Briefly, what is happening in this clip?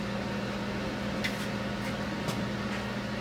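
Steady hum of a kitchen fan motor over a faint even hiss.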